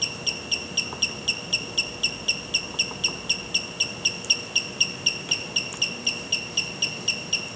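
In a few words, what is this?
gimbal motor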